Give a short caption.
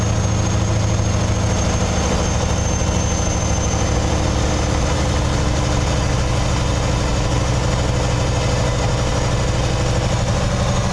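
Kenworth truck's diesel engine running steadily in the cab while the empty tanker comes down a steep grade.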